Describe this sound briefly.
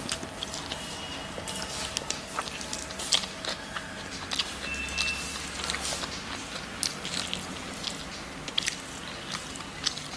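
A person eating rice and curry with her fingers: chewing and lip and mouth clicks, with many small sharp clicks from fingers mixing rice on a steel plate.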